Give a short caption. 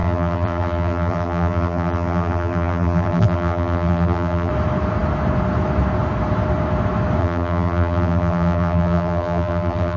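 Gas furnace running, with burners firing and the combustion inducer blower turning: a steady rushing hum with a constant whine above it.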